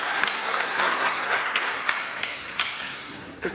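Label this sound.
applause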